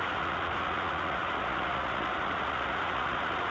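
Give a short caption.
A small motor vehicle cruising at a steady speed: a steady engine hum under a loud, even rush of road and air noise.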